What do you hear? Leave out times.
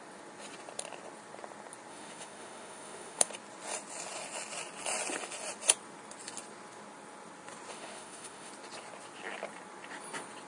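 Hands handling a small cardboard phone box: faint taps and scrapes of fingers on cardboard. A louder scraping rustle.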